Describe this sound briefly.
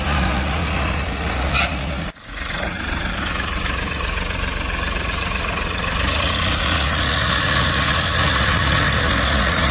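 Diesel tractor engine running hard under load as its rear wheels spin in deep mud, the engine note rising and falling a few times.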